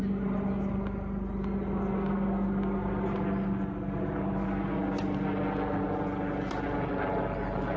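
A steady engine-like drone with a low hum. Over it, two sharp pops about a second and a half apart, a bit past the middle, from a tennis racket striking a ball on a serve.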